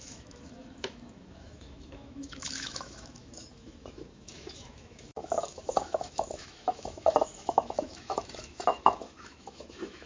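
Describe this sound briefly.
Hand-turned stone wet grinder (aattukal).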